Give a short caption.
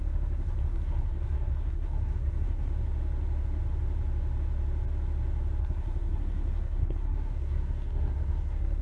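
Western Star dump truck's diesel engine idling steadily, heard from inside the cab.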